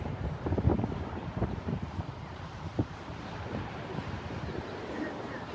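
Ocean surf washing onto a sandy beach, with wind buffeting the microphone in uneven low gusts.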